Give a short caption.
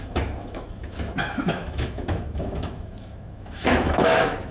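Foosball table in play: plastic players striking the ball and rods knocking against the table's sides, heard as irregular sharp clacks and thuds. One of the shots scores a goal.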